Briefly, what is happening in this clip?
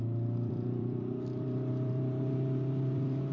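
1983 VW Rabbit GTI engine heard from inside the cabin, pulling under acceleration with its note rising steadily.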